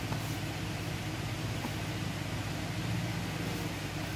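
A steady low mechanical hum with an even hiss over it.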